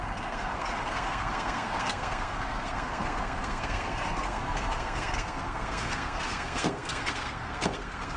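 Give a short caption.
Steady road and engine noise heard inside the cab of a moving vehicle, with a few brief knocks from the cab.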